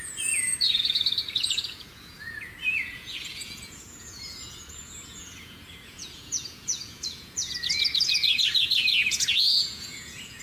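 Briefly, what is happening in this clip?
Small birds chirping.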